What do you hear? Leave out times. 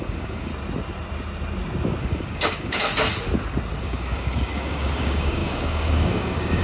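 Transit buses driving on a wet road.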